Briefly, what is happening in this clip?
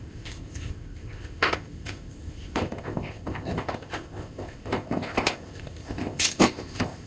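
Plastic car grille being worked into a plastic bumper cover: irregular light clicks and knocks as the parts are pressed, shifted and clipped together, with a dozen or so separate hits.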